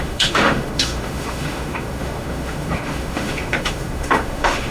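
Scattered wet clicks and smacks of a mouth eating ice cream, the loudest about half a second in. Near the end a wooden spoon scrapes and taps against the pan as melted ice cream is scooped up.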